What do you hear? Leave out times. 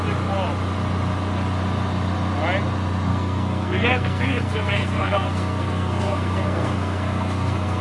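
Steady low hum of an engine running, with a few brief voices over it.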